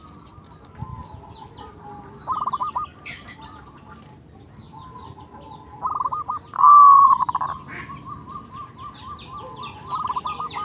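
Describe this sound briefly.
Zebra dove (perkutut) cooing.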